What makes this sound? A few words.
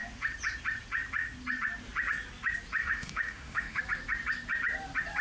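bird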